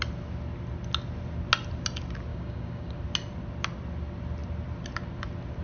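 Metal spoon stirring a thick tomato sauce in a ceramic bowl, clinking against the bowl's sides in a dozen or so sharp, irregular taps.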